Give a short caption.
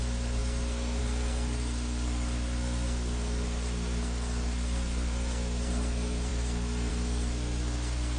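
Steady electrical hum with a row of overtones over a faint hiss.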